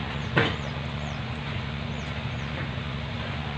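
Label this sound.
macaque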